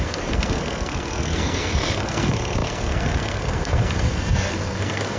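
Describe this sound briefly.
Giant FastRoad Advanced 1 flat-bar road bike riding along a paved path, heard from its handlebar: steady tyre and wind noise with scattered small clicks and rattles over bumps.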